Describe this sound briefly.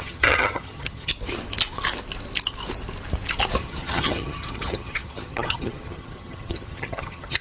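Close-miked crunching and chewing of crisp raw green mango, a string of sharp wet crunches.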